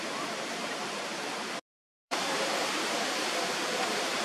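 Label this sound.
ambient noise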